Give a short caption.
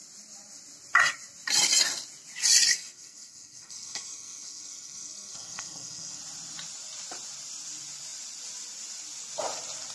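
Gas stove burner hissing steadily under a roasting green mango, with several sharp metal clicks and clanks. After a sudden cut, a steel bowl and utensils clink and clatter a handful of times as the roasted mango is handled.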